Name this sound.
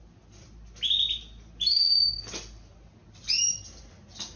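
canary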